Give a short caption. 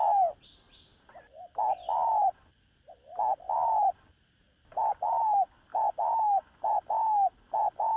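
Spotted dove giving its excited 'thúc gù' cooing.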